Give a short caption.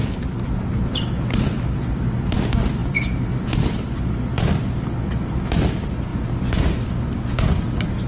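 Boxing gloves striking focus mitts.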